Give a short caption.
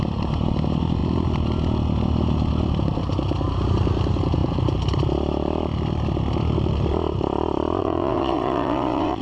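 Pit bike engine heard close up from on the bike, revving up and down repeatedly as it is ridden along a dirt track.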